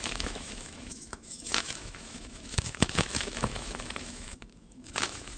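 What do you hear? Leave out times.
Bare hands crushing and crumbling blocks of dyed gym chalk: a continuous run of crunching, crackling and snapping as the chalk breaks into pieces and powder.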